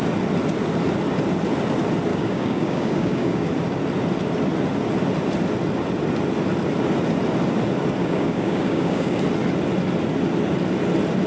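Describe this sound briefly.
Steady engine and airflow rumble inside the passenger cabin of an Airbus A330 during its takeoff climb.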